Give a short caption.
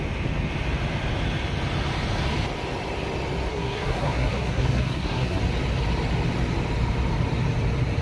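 Car driving, heard from inside the cabin: a steady low rumble of engine and tyres on the road.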